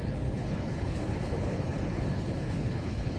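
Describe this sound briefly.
Steady jet airliner cabin noise, the engines and rushing air heard from inside the cabin at a window seat while the plane is on approach to land.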